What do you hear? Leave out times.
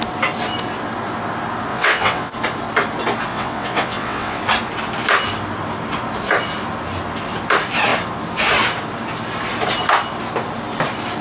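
Knife knocking on a chopping board as plums are cut up and deseeded.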